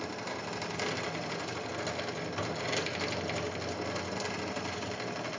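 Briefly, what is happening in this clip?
Benchtop drill press running and boring into a small wooden block, a constant motor hum under a fast, even rattle.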